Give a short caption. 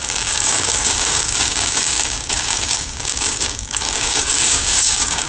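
A polythene courier mailer bag is crinkled and torn open by hand.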